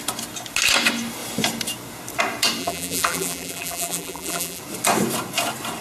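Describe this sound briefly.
Hand Torx screwdriver backing the screws out of a snow blower engine's carburetor intake manifold: scattered light metallic clicks and clinks of the bit and loosened screws, with a few sharper clinks spread through.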